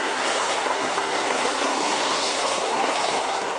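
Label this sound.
train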